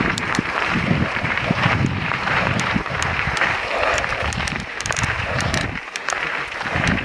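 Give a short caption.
Bicycle tyres rolling over a gravel trail: a steady crunching hiss with frequent small clicks and rattles from the bike.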